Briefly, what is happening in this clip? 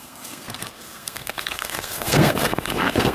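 Handling noise from a handheld camera being picked up and moved.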